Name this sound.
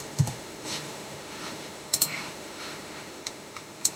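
computer keyboard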